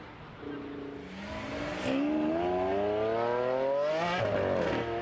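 Maserati GranTurismo Trofeo's 3.0-litre twin-turbo V6 accelerating hard, its pitch climbing steadily through one gear. A little after four seconds in it drops sharply at an upshift and starts rising again.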